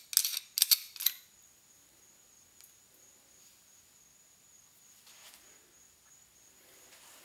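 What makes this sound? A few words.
metal parts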